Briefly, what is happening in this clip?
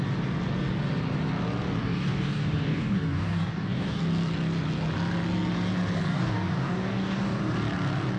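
Several dirt-track race car engines running laps on the oval, a continuous loud drone whose pitch rises and falls as the cars accelerate down the straights and lift for the turns.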